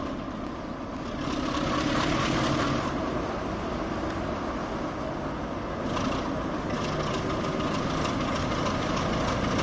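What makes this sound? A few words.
diesel locomotive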